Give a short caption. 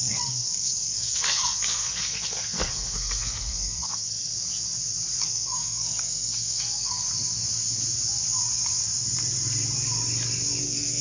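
Steady high-pitched insect chorus that runs without a break, with occasional light rustles and clicks and short faint chirps over it.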